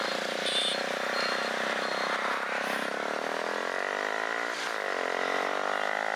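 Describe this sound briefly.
Motorcycle engine accelerating through the gears.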